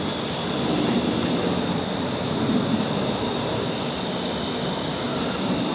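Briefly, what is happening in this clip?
Insects chirping: a steady, evenly pulsing high trill over faint background hiss.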